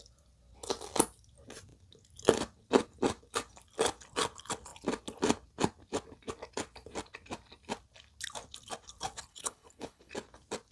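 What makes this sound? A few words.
eating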